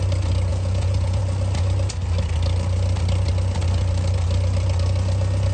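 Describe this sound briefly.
Compact loader tractor's engine idling loudly and steadily, heard close up from on the machine.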